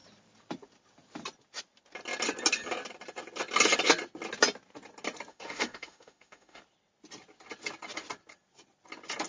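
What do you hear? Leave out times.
Steel parts of a homemade wood lathe clinking and knocking as they are handled and fitted by hand: a motor, brackets, bolts and a steel bar set against the steel frame, in scattered clusters of clatter.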